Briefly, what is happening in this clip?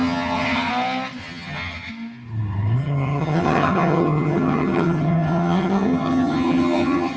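Ford Escort Mk1 historic rally car driven flat out, its engine revs climbing and falling back again and again through gear changes and braking for corners.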